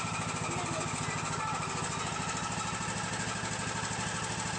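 Craftsman YT3000 riding mower's engine running steadily just after being restarted, with a fast, even pulse. The engine has just been refilled with fresh oil.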